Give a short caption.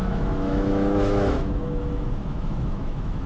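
2015 BMW F80 M3's twin-turbo inline-six with a straight-piped exhaust, heard from inside the cabin while driving. A constant loud rumbling drone, broken by several pulls where the engine note climbs in pitch.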